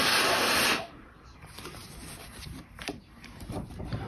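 A rush of noise lasting about a second at the start, then faint paper handling with a light click about three seconds in, as a hand rubs and handles a paper scratch-off lottery ticket on a table.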